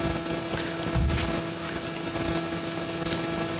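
Soft handling sounds of a nylon gill net as climbing perch are picked out of it by hand, with a brief voice-like sound just after the start, a thud about one and a half seconds in and a click near the end, over a steady low hum.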